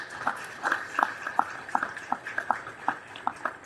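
A small crowd of guests clapping their hands in applause, the claps thinning and fading toward the end.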